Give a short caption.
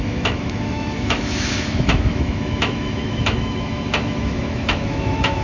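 Heavy-haul truck's diesel engine running low as a many-axle modular trailer carrying a transformer rolls slowly past.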